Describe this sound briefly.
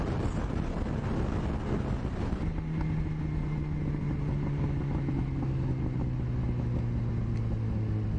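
Yamaha FZ1's inline-four engine accelerating hard to motorway speed, near 180 km/h, with its pitch rising under heavy wind noise on the microphone.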